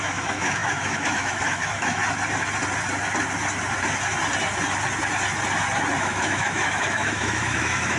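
Tractor engine running steadily: a low, even hum under a dense mechanical clatter.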